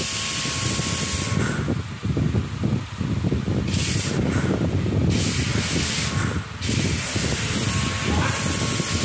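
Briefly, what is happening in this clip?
Pressure-washer foam lance spraying car-wash foam onto a car's bodywork, a loud hiss.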